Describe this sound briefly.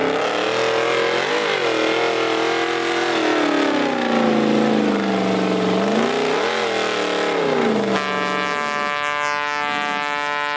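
Engine of a pulling truck or tractor under heavy load as it drags the weight sled, its pitch rising and falling as the revs surge.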